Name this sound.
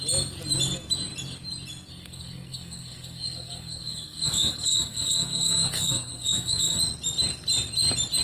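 bird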